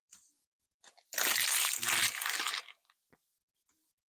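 A booster-pack wrapper crinkling: one loud, crunchy rustle lasting about a second and a half in the middle, with a few faint ticks before and after it.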